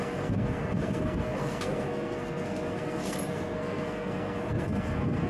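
A braided steel water mixer hose and its plastic wrapping being handled, with a few light clicks, over a steady background hum and a low rumble.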